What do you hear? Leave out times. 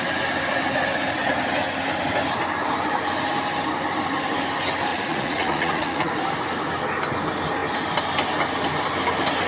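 Crawler bulldozer working: diesel engine running steadily under load with the clanking of its steel tracks.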